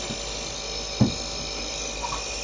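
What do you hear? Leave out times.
Compressor nebuliser running steadily, pumping air through the tubing to mist medicine at the mouthpiece: a constant machine hum with a high whine. Several short sharp clicks are scattered through it.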